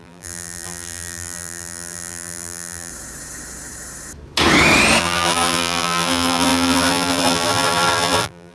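Kitchen tap running water into a blender jar, then a countertop blender motor starts with a rising whine and runs loud and steady for about four seconds blending a green smoothie, cutting off suddenly.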